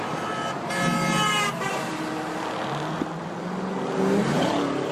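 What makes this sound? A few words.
car horn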